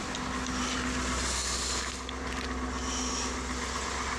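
Cadillac's engine idling steadily as it warms up from a cold start, with a jacket rustling against the microphone and a few small clicks.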